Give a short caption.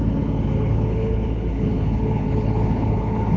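John Deere mini excavator's diesel engine running steadily under load while the hydraulics swing and work the bucket, with tones that shift as the controls are moved.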